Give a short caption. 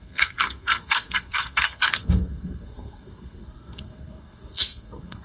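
Metal cigar torch lighter being handled: sharp clicks and small metallic clinks from its lid and detachable keychain parts.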